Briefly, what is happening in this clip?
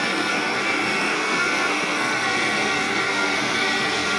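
Electric hair clippers running with a steady hum while shaving off eyebrows.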